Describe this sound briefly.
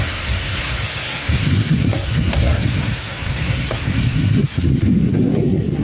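Beef and vegetables sizzling in a frying pan on a portable gas stove, stirred with a spatula that scrapes and clicks against the pan.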